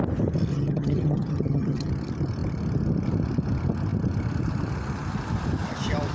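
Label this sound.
wind noise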